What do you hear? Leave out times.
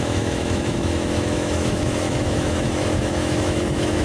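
Motorcycle engines running with a steady note.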